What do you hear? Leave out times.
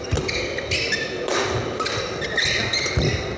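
A fast badminton doubles rally.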